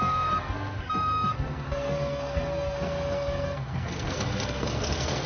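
Truck reversing alarm beeping twice, about a second apart, then a lower single tone held for about two seconds, over a steady low engine rumble.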